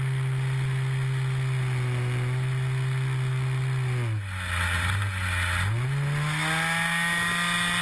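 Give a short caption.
Nitro glow engine of a Big Stik 60 RC airplane, heard close up from on board, running steadily with its pitch swinging as the throttle changes.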